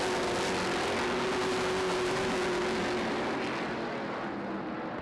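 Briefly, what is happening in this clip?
Engines of a pack of Super Stock race cars running laps on an oval track, pitch rising and falling through the turns.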